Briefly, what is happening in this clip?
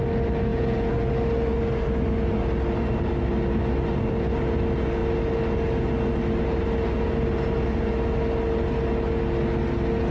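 Friendship boat's engine running steadily while under way: an even drone with a strong, unchanging hum.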